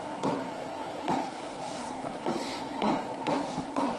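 Stylus writing on the glass of an interactive display board: faint scratching strokes broken by about six sharp taps as the pen tip comes down on the screen at uneven intervals.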